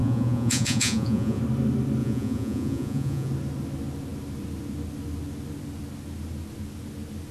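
A low steady hum that slowly fades, with a quick run of three or four sharp clicks just over half a second in.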